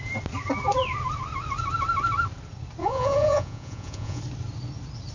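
Domestic hens calling: a long wavering trill starting about half a second in, then a short rising squawk about two and a half seconds in, over a low steady hum.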